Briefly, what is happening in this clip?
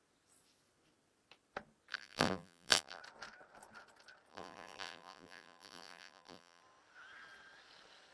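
Several sharp knocks from butter being cut and handled.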